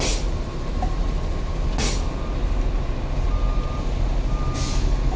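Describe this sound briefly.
Heavy truck running at idle with a steady low rumble, broken by several short sharp hisses of air.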